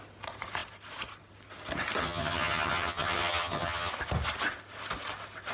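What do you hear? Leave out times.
A sheet of paper being crumpled and crushed into a ball by gloved hands, crackling in an irregular run of crinkles.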